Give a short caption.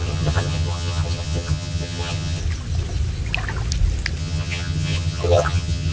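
Water splashing and streaming off a wet cast net as it is lifted from a river and gathered by hand, over a steady low rumble.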